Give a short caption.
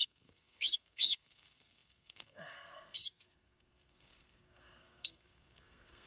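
Northern cardinal giving sharp, high chip calls.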